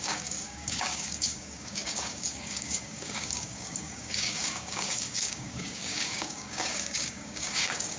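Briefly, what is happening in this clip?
A hand squeezing and kneading a wet mixture of mashed potato, semolina and egg in a plastic tray: a continuous run of irregular wet squelches and crackles.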